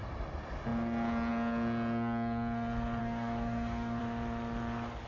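A ship's horn sounding one long, steady blast of about four seconds. It comes in about a second in and stops shortly before the end, over a low steady background noise.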